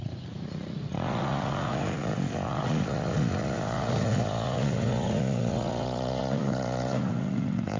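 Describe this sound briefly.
Pit bike's small single-cylinder engine revving hard and easing off during wheelies, its pitch rising under throttle and falling away over several passes.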